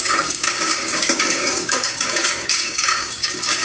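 A dense, irregular run of light clinks and rattles, like small hard pieces knocking together.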